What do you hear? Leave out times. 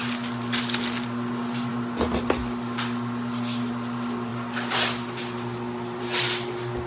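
Hands unpacking a cardboard product box: scattered sharp clicks and scrapes from the box and its contents, and crinkling of plastic wrapping, over a steady low hum.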